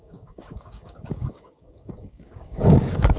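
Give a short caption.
Footsteps and rustling through dry brush, with a springer spaniel moving and panting close by.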